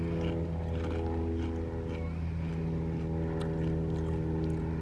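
An engine running at a steady speed, giving an even, unchanging drone. A few faint crunches of a potato chip being chewed come through over it.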